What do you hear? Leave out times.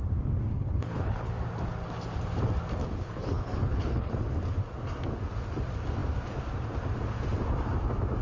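Wind buffeting the microphone with a steady, fluctuating low rumble.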